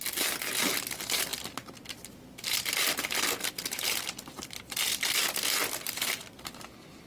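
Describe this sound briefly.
Foil trading-card pack wrappers from 2023 Elite football hobby packs being torn open and crinkled.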